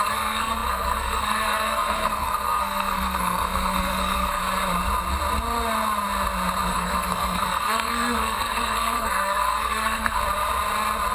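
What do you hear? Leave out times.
Onboard sound of a KZ2 shifter kart's 125cc two-stroke engine racing at full throttle, its note repeatedly dropping and climbing again as it brakes into and accelerates out of corners. Low rumble of wind and vibration on the microphone underneath.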